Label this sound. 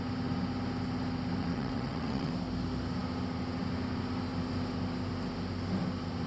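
steam whistle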